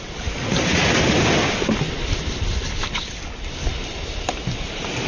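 Surf washing ashore with wind on the microphone, swelling once about a second in, with a few faint sharp knocks scattered through.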